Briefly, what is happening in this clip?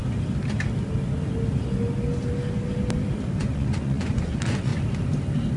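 Steady low rumble of engine and airflow noise inside an Airbus A330-300's cabin on descent, heard from a window seat over the wing.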